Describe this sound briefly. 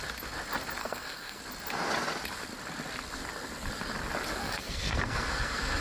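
Mountain bike ridden fast down a wet dirt singletrack: tyre noise and knocks and rattles of the bike over bumps.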